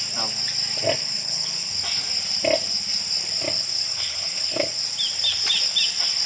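Crickets and other night insects chirping steadily, with a few short grunts and squeaks from a nursing sow and her newborn piglets, including a quick run of small squeaks near the end.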